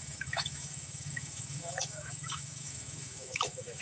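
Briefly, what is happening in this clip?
Insects chirring steadily at a high pitch. Over it come a few short, sharp splashes and clicks of hands pushing rice seedlings into flooded paddy mud.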